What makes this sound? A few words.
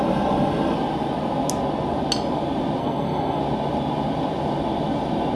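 gas forge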